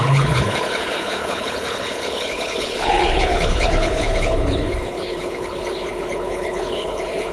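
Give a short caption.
Truck horn and engine sounds: a held horn tone with several low rumbling bursts.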